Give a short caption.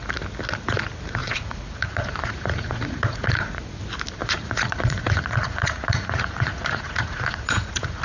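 Thick, creamy henna paste being stirred with a stick in a cut-glass bowl.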